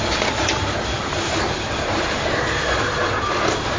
cologne, ubierring, sparkasse, automatenraum
soundmap cologne/ nrw
sparkasse morgens, automatenraum, menschen und maschinen
project: social ambiences/ listen to the people - in & outdoor nearfield recordings
26 May 2008, ~19:00